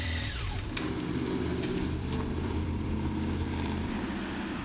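The 1985 Yamaha FZ750's cold inline-four, on full choke, is running at a fast idle. About half a second in, its steady note and high whine fall away as it is accidentally switched off, and a lower, uneven engine sound carries on. A few sharp clicks of the handlebar switches come in the first half.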